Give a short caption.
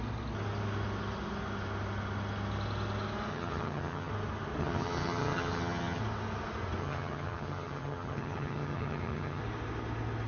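Diesel engines of a CAT 320 excavator and a Scania dump truck running under load while the truck's raised bed tips out its soil. The engine note shifts up and down, with several abrupt changes.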